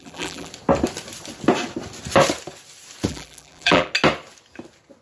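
A rolling pin knocking and rolling over a block of butter in a plastic freezer bag on a pastry board, with bag rustle: butter being beaten flat into a thin square sheet for laminated croissant dough. About half a dozen irregular knocks, the loudest around the middle.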